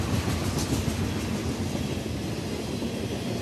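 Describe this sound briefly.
Freight train of ethanol tank cars rolling past close by: a steady rumble of steel wheels on rail with clickety-clack over the joints.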